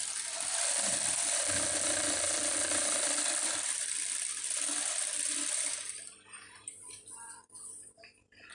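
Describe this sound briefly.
Industrial single-needle sewing machine running in stretches of stitching.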